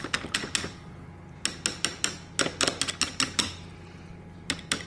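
A screwdriver stirring galvanized steel bolts, nuts and washers in a plastic tub of cleaning vinegar, with quick light metal-on-metal clinks in three runs separated by short pauses. The vinegar is dissolving the zinc coating.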